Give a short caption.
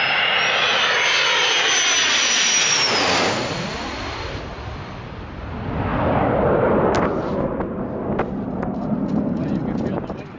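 F-16 fighter jet flying low overhead on approach, its engine noise building with a high whistle.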